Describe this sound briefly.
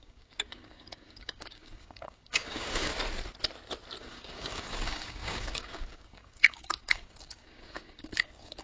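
Close-miked eating sounds: wet chewing and smacking of a mouthful of beef meatball soup with rice vermicelli, in short irregular clicks.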